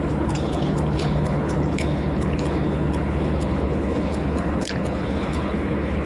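A steady low motor hum, with scattered light clicks and ticks over it.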